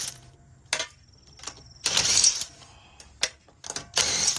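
Steel lug nuts dropped into a metal magnetic parts tray. A short metallic clatter comes at the start, about two seconds in and near the end, with light clinks between.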